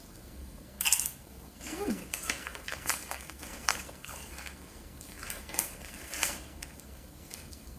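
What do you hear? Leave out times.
A person chewing and crunching a salty snack close to the microphone, with short sharp crinkles from a plastic snack packet being handled now and then.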